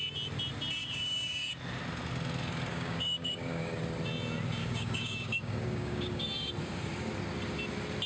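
A long column of motorcycles passing, their engines running together in a steady hum, with short high-pitched horn toots sounding again and again throughout.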